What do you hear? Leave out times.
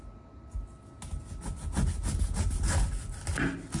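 Kitchen knife cutting through a whole pineapple on a wooden cutting board. After a quiet start.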